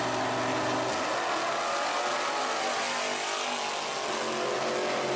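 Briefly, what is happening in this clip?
Two drag-race cars' engines, a gasser coupe's and a muscle car's, held at steady revs on the starting line.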